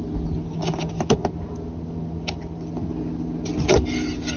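Old wooden companionway hatch slide being pulled free of the fibreglass hatch frame, where it was bedded in butyl sealant. There are a few light clicks about a second in, then a short loud knock and scrape about four seconds in.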